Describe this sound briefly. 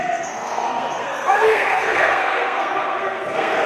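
Indoor futsal play on a wooden court: the ball being kicked and bouncing, and players' shoes squeaking on the parquet, with voices shouting in the echoing hall.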